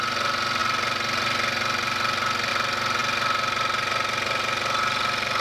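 Ryobi 16-inch variable-speed scroll saw running at full speed, its blade going up and down as it cuts into a wooden workpiece: a steady whine over a fast, even rattle.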